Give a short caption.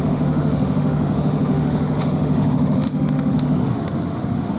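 Inside a moving Class 165 diesel multiple unit: the underfloor diesel engine drones steadily under power.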